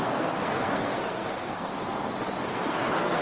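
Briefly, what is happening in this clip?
Small ocean waves breaking and washing up a sandy shore.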